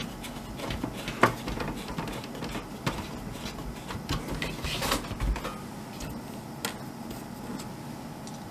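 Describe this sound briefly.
Small machine screws being handled and driven into the back of a sheet-metal NVR case with a Phillips screwdriver: scattered light metallic clicks, taps and scrapes, with a few sharper knocks as the case is held and moved.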